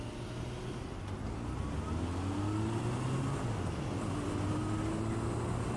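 Motorcycle engine pulling away from a roundabout, its pitch climbing, dropping back about four seconds in and climbing again, over steady road and wind rush.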